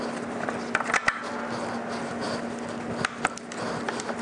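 Scattered light clicks and scrapes of metal as a motorcycle's front axle is worked into the wheel hub and speedometer housing, over a faint steady hum.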